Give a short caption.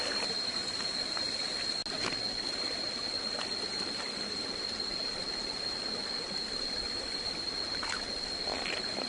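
Water running and trickling steadily, with a steady high-pitched insect drone over it and a few faint clicks.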